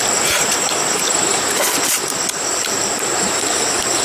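A steady high-pitched insect drone, such as cicadas or crickets, with scattered small clicks and a couple of louder rustles about half a second and two seconds in.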